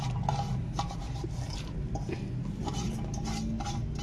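Soaked chana dal (split chickpeas) sliding from a steel pot into a steel pressure cooker as a hand scrapes it out along the metal, with scattered light taps of the split peas.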